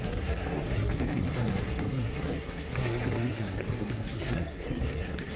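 Wind rushing over the microphone while an electric mountain bike rolls fast down a dirt track, with tyre rumble and short rattles and clicks from the bike over the rough ground.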